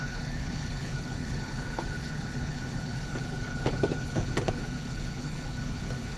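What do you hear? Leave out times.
Sharp plastic clicks and knocks as a screwdriver pries at an APC UPS battery's terminal connector and the battery is handled.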